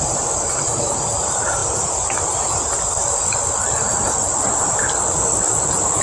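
Steady, high-pitched chorus of insects, with a few faint ticks, one about six seconds in.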